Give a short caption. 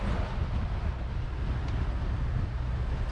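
Boat engine running steadily, a low drone under wind rushing on the microphone.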